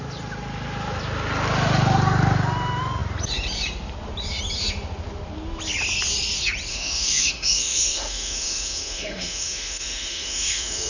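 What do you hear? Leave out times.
Baby macaque crying: a run of short, high-pitched, arching screams, repeated again and again with brief breaks.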